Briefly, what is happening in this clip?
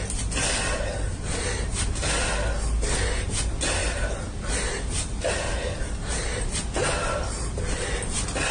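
A man breathing hard from kettlebell-workout exertion.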